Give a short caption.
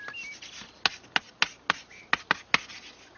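A series of sharp, irregular clicks or taps, about a dozen.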